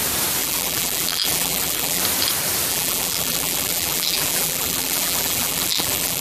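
A few faint, sharp clicks of small plastic hama beads being handled and set onto a plastic pegboard, the loudest about a second in, over near silence.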